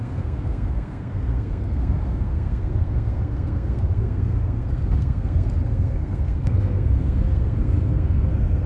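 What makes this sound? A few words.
ambient rumble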